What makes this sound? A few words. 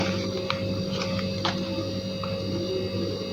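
scissors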